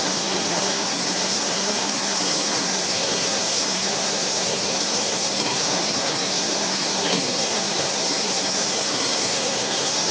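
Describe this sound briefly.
Aeroprakt light aircraft's engine and propeller running at a steady, unchanging pitch in level flight, heard from inside the cabin together with a continuous rush of wind noise.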